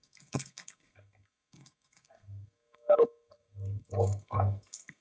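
Clicks picked up by a computer microphone: a faint click, then one sharp loud click a little past halfway, followed by three short, muffled low thumps.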